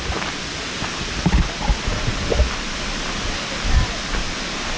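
Steady rushing roar of a waterfall some distance off, with a few irregular low thumps.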